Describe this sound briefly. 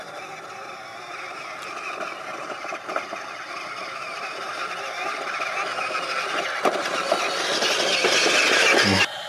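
Small electric motors and gears of a radio-controlled model truck whirring, in several shots cut together.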